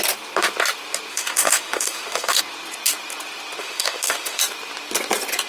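Irregular sharp metallic clicks and clinks as a router motor is pulled out of a Shaper Origin handheld CNC router, set down on an aluminium sheet and handled to change its bit to a spot drill, then set back into the machine.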